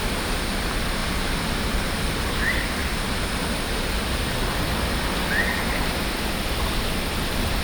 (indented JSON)
{
  "title": "百吉國小, 桃園市大溪區 - Bird and stream",
  "date": "2017-08-09 17:21:00",
  "description": "the stream, Bird call, Traffic sound",
  "latitude": "24.82",
  "longitude": "121.31",
  "altitude": "276",
  "timezone": "Asia/Taipei"
}